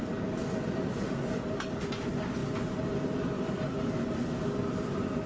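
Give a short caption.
Rice noodles stir-frying in a steel wok over a gas burner: a steady sizzle with frequent scrapes and clanks of the metal spatula against the wok.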